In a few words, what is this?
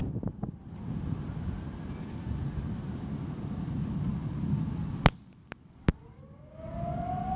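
thunder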